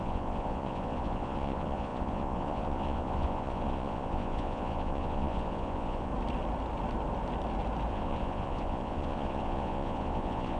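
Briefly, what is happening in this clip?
Steady road noise of a car driving on a wet road in rain, tyres hissing on the wet surface, heard from inside the car.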